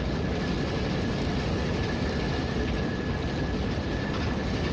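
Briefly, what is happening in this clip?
Lely Welger RPC 445 Tornado round baler-wrapper running on the spot, a steady mechanical din.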